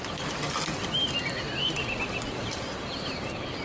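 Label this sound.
bird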